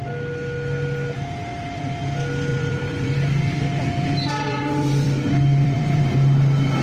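Railway level-crossing warning alarm sounding two alternating tones, switching about once a second, while a diesel-hauled container freight train approaches with a low rumble that grows louder. A short horn blast comes about halfway through.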